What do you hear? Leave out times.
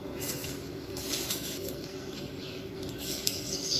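Square of origami paper being folded and creased by hand on a table: faint rustling and crinkling strokes over a steady low background hum.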